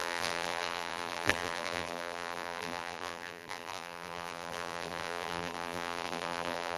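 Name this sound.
model train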